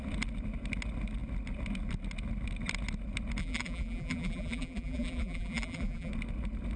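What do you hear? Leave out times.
Mountain bike descending a rough dirt forest trail at speed: a steady rumble of tyres and wind noise on the microphone.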